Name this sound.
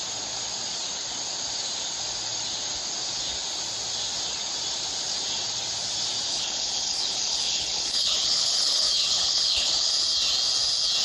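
insect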